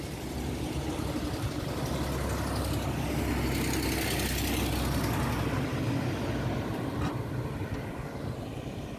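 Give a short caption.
Street traffic: motor vehicles driving past with engines running.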